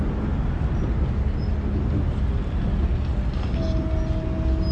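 Steady low rumble of road traffic on a bridge, with no speech over it. About four seconds in a steady two-note tone joins and holds.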